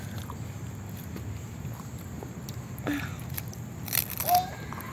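A bite into a lettuce-leaf wrap of chicken larb, the crisp leaf crunching in a quick cluster of crackles about four seconds in, followed by a brief high squeaky note.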